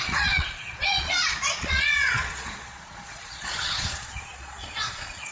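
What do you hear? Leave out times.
Children shouting and playing in a swimming pool, with water splashing.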